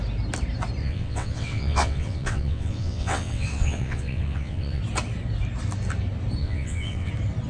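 Outdoor ambience: a steady low rumble with scattered bird chirps and a few faint clicks.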